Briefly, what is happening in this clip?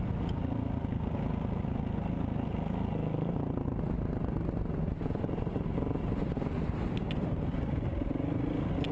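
Yamaha dirt bike's engine running steadily as it is ridden over rough grass ground, the revs rising and falling.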